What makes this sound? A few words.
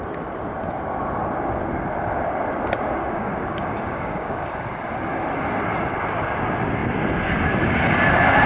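jet airliner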